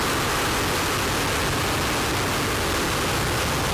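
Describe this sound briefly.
RS-25 liquid-hydrogen/liquid-oxygen rocket engine firing in a static hot-fire test: a loud, steady, unbroken rushing roar that holds at one level throughout.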